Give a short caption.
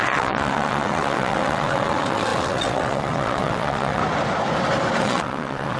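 Steady motorway traffic noise, the tyres and engines of passing cars and lorries.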